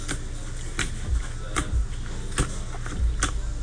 Fish flopping on land